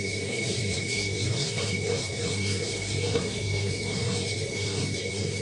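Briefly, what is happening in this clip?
Whiteboard being wiped clean by hand with an eraser, faint repeated rubbing strokes over the board surface, with a steady hum and a thin high whine underneath.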